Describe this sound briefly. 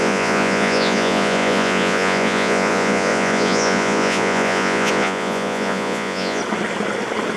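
Water running and trickling steadily, with faint short bird chirps now and then.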